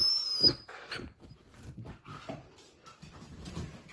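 A rubber squeaky toy squeaking as a puppy bites it: one long high squeak, a loud thump just under a second in, and a shorter squeak just after. Softer scuffling of paws and bedding follows.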